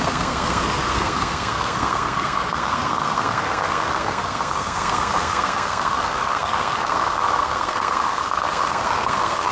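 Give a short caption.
Steady rain falling on a clear umbrella and on wet pavement, with a low, uneven rumble of traffic on the wet roads underneath.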